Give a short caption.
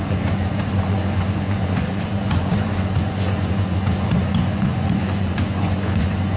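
Hands patting, dimpling and folding soft sourdough bread dough on a floured countertop.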